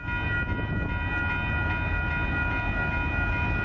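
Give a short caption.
Railroad crossing bells ringing continuously, with the low rumble of trains on the line underneath.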